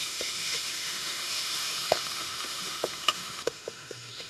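Ground garlic-and-ginger spice paste sizzling in hot oil in an aluminium kadai, stirred with a metal spatula that taps and scrapes against the pan about seven times. The sizzle dies down near the end.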